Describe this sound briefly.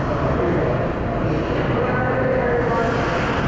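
Indoor ice rink ambience during a stoppage in play: faint, indistinct voices and calls from players and officials over a steady hum of the arena, with a few sharp clicks, such as sticks on the ice.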